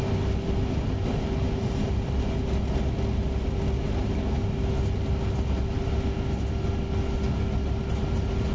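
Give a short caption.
Running noise inside a TER regional passenger train at speed.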